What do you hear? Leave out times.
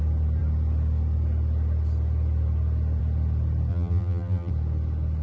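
Single-engine light plane's piston engine and propeller at takeoff power during a soft-field takeoff roll, heard inside the cabin as a loud, steady low drone.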